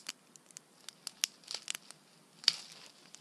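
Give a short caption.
Small wood campfire that has burned low, crackling with irregular sharp snaps and pops.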